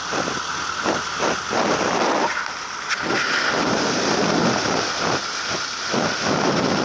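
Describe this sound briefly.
Marquart Charger biplane rolling on a grass airfield, its engine running under a rush of wind on the wing-mounted camera. Irregular bumps and rattles come through.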